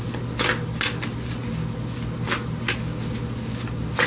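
A deck of tarot cards being shuffled by hand, the cards slipping and slapping against each other in irregular short strokes. A steady low hum runs underneath.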